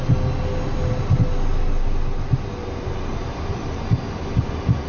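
Cockpit noise of a Cessna Citation twin jet with its engines idling on the runway: a steady hum, with irregular low thumps underneath.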